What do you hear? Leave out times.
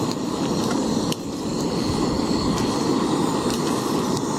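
Gas camping stove burner running steadily under a pot, a steady roar, with a few light clicks of a fork against the aluminium pot.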